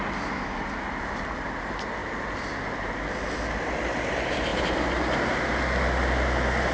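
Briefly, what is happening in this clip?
Road traffic noise.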